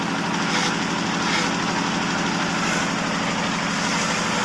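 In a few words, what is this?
power saw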